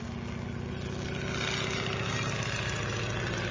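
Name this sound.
aircraft engine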